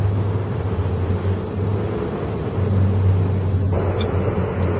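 Steady low hum of a vehicle engine running.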